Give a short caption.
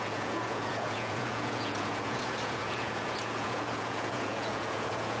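Steady outdoor background noise over a constant low hum.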